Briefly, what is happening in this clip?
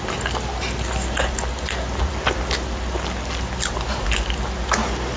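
A person chewing food with the mouth closed, close to a clip-on microphone: soft, scattered wet mouth clicks and smacks.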